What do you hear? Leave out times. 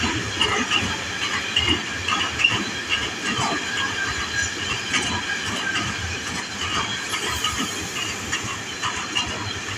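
Freight train of empty flat and stake wagons rolling past: a steady rumble of steel wheels on rail with scattered clicks and high wheel squeal.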